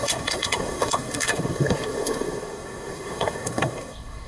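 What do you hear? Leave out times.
Light wooden clicks and knocks from small pallet-wood pieces being handled and set down.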